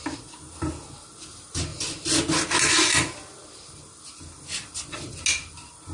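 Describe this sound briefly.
Kitchen knife cutting lemons on a glass cutting board.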